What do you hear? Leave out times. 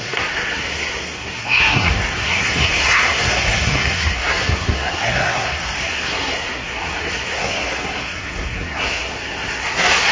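Water splashing and sloshing in a swimming pool as children swim and play, with children's voices throughout.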